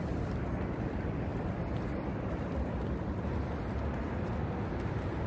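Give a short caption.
Wind buffeting the microphone over steady road noise.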